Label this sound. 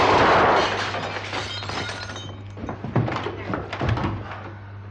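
glass breaking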